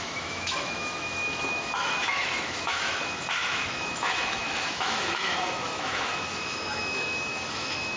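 Metal being struck again and again: sharp clinks, roughly one every half second to a second, each leaving a high ringing tone.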